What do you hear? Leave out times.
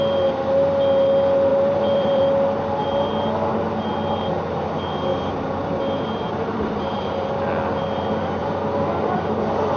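Zoomlion ZE215E excavator's engine and hydraulics running under load as the bucket digs, lifts and swings, heard from inside the cab, with a steady whine in the drone.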